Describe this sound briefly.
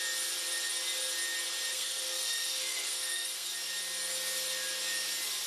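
Handheld electric fogger running, its blower giving a steady whine over a rushing hiss as it sprays a fine mist from its nozzle.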